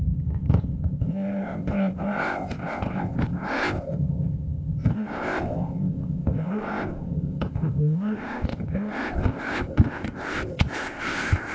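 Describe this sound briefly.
Tuned Nissan R35 GT-R's twin-turbo V6 revving hard in a run of quick rising surges, with sharp exhaust pops and bangs.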